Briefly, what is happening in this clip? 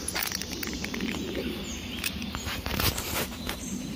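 Small birds chirping and trilling, faint, with a few quick rapid trills and scattered soft clicks.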